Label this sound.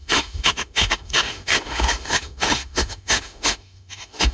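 digging tool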